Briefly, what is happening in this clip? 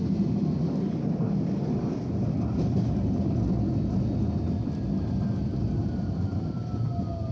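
Nottingham Express Transit tram heard from inside while moving: a steady low rumble of wheels on rail, with the electric drive's whine gliding down in pitch.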